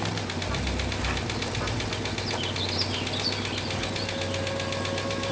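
Small petrol lawnmower engine running steadily, with a fast, even chugging rhythm.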